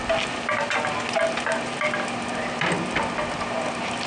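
Onions frying in oil in a clay pot (shekila dist), sizzling steadily, while a wooden spoon stirs and scrapes against the pot, with a louder knock about three seconds in. The oil is going in to soak into and season the new clay pot.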